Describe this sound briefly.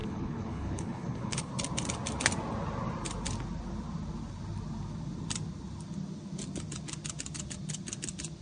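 Chinese bush cricket (katydid) chewing into a cicada's body: sharp, irregular crunching clicks of its mandibles on the hard shell.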